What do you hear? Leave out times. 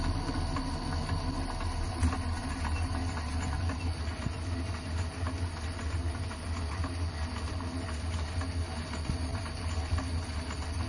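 Mini lathe running steadily with the chuck spinning while a tool turns a small steel shaft.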